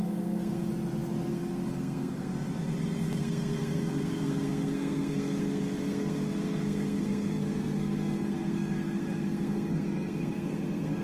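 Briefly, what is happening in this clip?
Engine and drivetrain of a CNG-powered Scania L94UB city bus, heard from inside the passenger cabin as it drives. The engine drones steadily.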